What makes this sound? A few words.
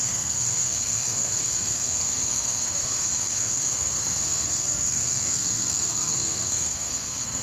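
insects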